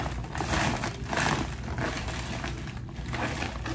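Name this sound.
mailer envelope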